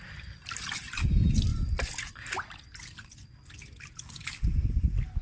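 Water dripping, trickling and sloshing as a hand lifts soaked dried leaves out of a basin of water, with two louder low rumbles, about half a second in and near the end.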